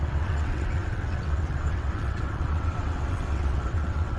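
Steady drone of an International semi truck's MaxxForce 13 diesel engine cruising at highway speed, heard inside the cab along with tyre and road noise.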